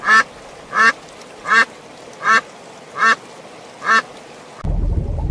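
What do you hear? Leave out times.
Domestic ducks quacking.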